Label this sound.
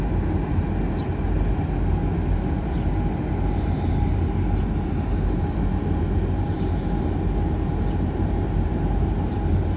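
rumble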